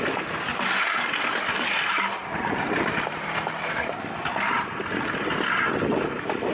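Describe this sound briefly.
Small hard wheels rolling over a concrete sidewalk: a steady rumble that swells and eases.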